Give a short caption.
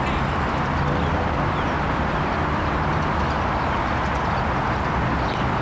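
Steady outdoor rumble and hiss, such as wind on the microphone or distant traffic.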